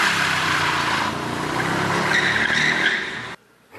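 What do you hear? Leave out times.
Two burnouts.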